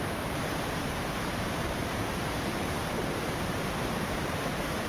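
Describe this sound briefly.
Loud, steady rush of water from a FlowRider wave machine, a thin sheet of water pumped at speed up a padded slope, with no let-up.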